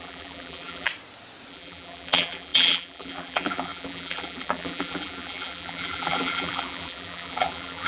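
Wooden spatula stirring coriander seeds, dals and freshly added poppy seeds as they dry-roast in a non-stick kadai, the seeds scraping and rustling against the pan with a light sizzle. A soft steady sizzle at first, two sharp knocks about two and a half seconds in, then continuous stirring.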